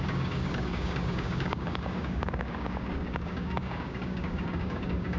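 Log flume boat being carried up the lift: a steady low mechanical rumble from the lift, with a few sharp clicks.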